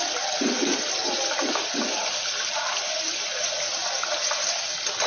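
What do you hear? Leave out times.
Rice-flour-coated bitter gourd rings deep-frying in hot oil in a steel pan: a steady sizzle as the golden, nearly done pieces are turned with a perforated metal skimmer.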